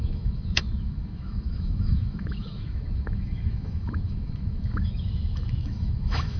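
Steady low rumble of wind and water around a small fishing boat on open water, with scattered sharp clicks and ticks, the loudest about half a second in and another near the end.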